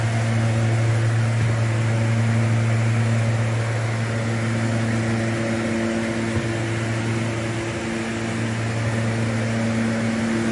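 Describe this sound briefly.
Steady machinery hum aboard a ship.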